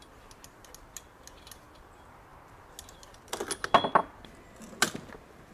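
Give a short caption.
Metal tubes and a pipe cutter handled on a wooden workbench.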